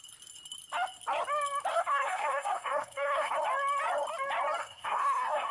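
A pack of beagles baying as they run a rabbit's scent trail, several voices overlapping in short, quickly repeated cries that break out about a second in and carry on without a pause.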